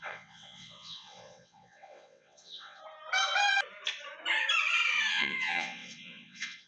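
Chickens in a flock: soft clucks and calls, then a rooster crowing loudly from about halfway in, lasting a few seconds.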